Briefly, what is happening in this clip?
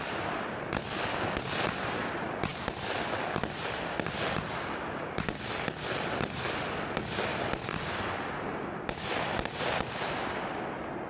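A 25-shot, 25 mm consumer fireworks battery firing in rapid succession.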